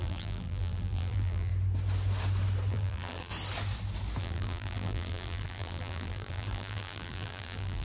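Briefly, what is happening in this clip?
Plastic sheeting and bubble wrap being pulled off and crumpled by hand: irregular crinkling and rustling with scattered sharp crackles.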